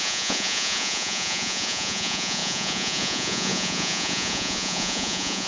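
Freshly washed raw mango pieces sizzling in hot mustard oil just after going into the pan, a loud steady hiss of frying, with one light knock about half a second in.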